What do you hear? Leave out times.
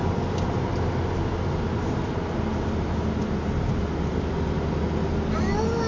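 A car driving steadily along a road, heard from inside: an even, low engine and tyre drone with no sharp changes.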